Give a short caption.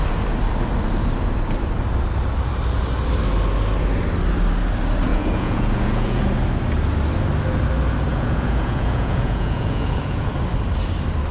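Loud road traffic of heavy diesel trucks and cars passing close by: a steady engine rumble with tyre noise, as a tractor-trailer hauling a shipping container rolls past.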